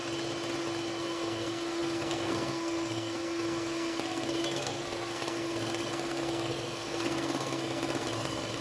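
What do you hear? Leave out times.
Electric hand mixer running steadily at one speed, its twin beaters whipping cream in a plastic bowl, with a constant motor hum.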